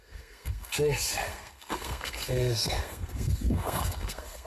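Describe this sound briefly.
A hiker's footsteps on a loose volcanic gravel and rock trail, uneven scuffs and knocks one after another.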